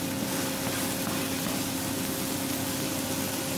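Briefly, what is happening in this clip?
Uttapam frying in oil in a non-stick pan, a steady sizzle, with a spatula now and then scraping under it. A steady low hum runs underneath.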